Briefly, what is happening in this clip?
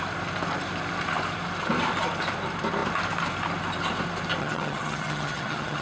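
Demolition excavator's diesel engine running steadily while its hydraulic crusher jaws bite through the reinforced concrete of a building, with cracking, crunching and falling rubble throughout.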